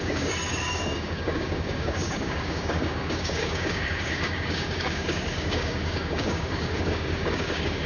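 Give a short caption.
Tank cars of a freight oil train rolling past close by: a steady rumble of steel wheels on rail, with scattered clicks and now and then a faint high wheel squeal.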